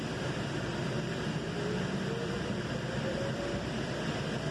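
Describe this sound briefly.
Valley Metro light rail car running, heard from inside: a steady rumble and hiss.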